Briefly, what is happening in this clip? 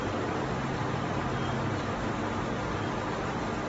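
A crayon rubbed back and forth over paper, shading in a large area with steady scratchy strokes.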